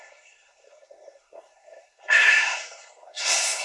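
Udon noodles slurped from a bowl with chopsticks: two loud, noisy slurps about a second apart, the first the louder, after a few faint small sounds.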